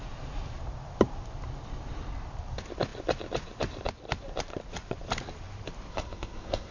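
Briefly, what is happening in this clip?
Small hatchet chopping and shaping a birch stick held against a log.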